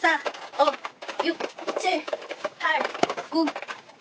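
A woman speaking in short separate syllables, counting aloud, here in Chinese; nothing but speech.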